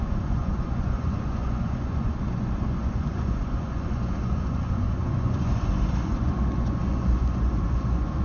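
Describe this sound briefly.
Cessna 182's piston engine and propeller droning steadily, heard from inside the cockpit during the landing approach.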